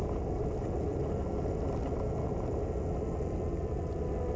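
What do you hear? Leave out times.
Steady wind rumble on a GoPro action camera's microphone while riding a bicycle.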